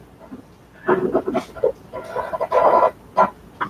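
A man's voice, quiet and halting: a drawn-out "So" about a second in, followed by a few soft murmured sounds.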